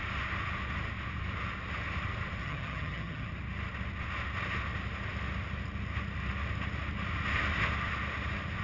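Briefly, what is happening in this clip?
Cruiser motorcycle engine running steadily at road speed, low in the mix under a continuous rush of wind noise on the handlebar-mounted camera's microphone.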